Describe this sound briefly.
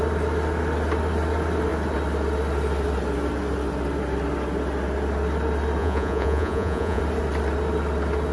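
JCB telehandler's diesel engine running, heard from inside the cab.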